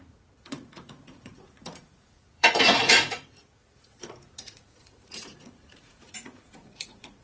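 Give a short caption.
Scattered light metal clicks and ticks of hand tools and small steel parts being worked at a lathe's four-jaw chuck, with the lathe not running.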